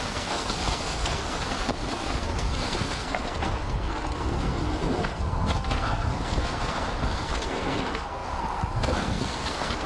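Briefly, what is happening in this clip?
Wind rushing over a GoPro's microphone as a mountain bike rides down a dirt trail, with steady tyre noise and scattered clicks and knocks from the bike over the ground.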